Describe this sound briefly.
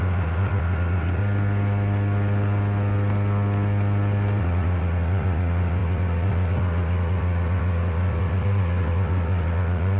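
Airboat's engine and air propeller running at steady cruising speed: a loud, unbroken drone with a deep hum.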